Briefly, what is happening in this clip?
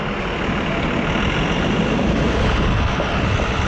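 City road traffic heard from a moving bicycle.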